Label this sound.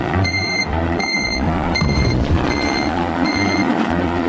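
reversing alarm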